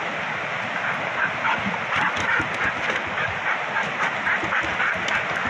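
Irregular footfalls knocking on the planks of a wooden boardwalk, a run of short clattering steps from about half a second in until near the end, over a steady rushing background.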